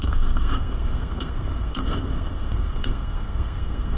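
Computer mouse clicking, a handful of sharp single clicks a second or so apart, over a faint steady low hum.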